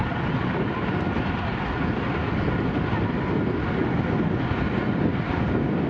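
Steady wind rush on the microphone of a camera moving with a group of road bikes, with tyre and road noise underneath.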